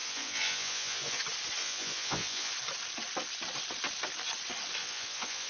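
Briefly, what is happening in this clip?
Chicken skewers and vegetables sizzling on the hot steel plate of a fire-ring griddle, a steady hiss broken by frequent short scrapes and taps as a metal spatula scoops the grilled vegetables off the plate into a steel bowl.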